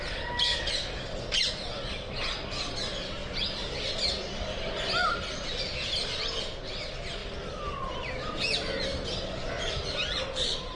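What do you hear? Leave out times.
Many birds chirping and calling at once: a dense, busy chorus of short chirps, whistles and squawks with no pause.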